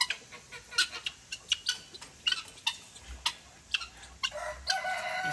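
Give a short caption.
Farmyard poultry calling: a scatter of short, sharp guinea fowl calls and clucks as the birds squabble.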